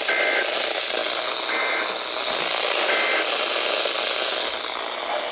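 RadioShack NOAA weather radio playing heavy static, a steady loud hiss through its small speaker. Three short two-tone beeps are heard about a second and a half apart within the hiss.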